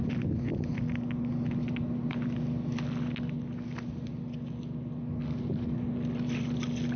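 A steady low rumble with a constant hum, with scattered light clicks and rustles of footsteps and hands in dry scrub, a cluster of them about half a second in.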